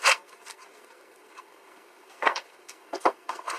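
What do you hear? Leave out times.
Hand tools and loose parts clicking, clattering and rattling as a moped is taken apart.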